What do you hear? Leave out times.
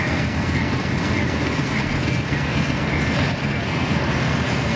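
BNSF westbound freight train, led by locomotive 5147, passing close by: a loud, steady rumble of diesel locomotives and wheels on the rails.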